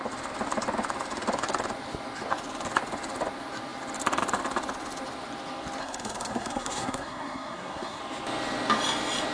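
Chef's knife mincing garlic on a wooden cutting board: faint, irregular taps and scrapes of the blade on the board.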